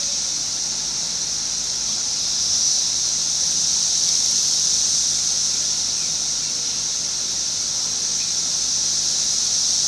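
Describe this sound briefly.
Chorus of Brood X periodical cicadas (17-year cicadas).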